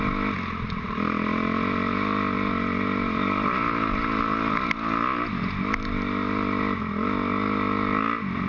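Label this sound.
dirt bike engine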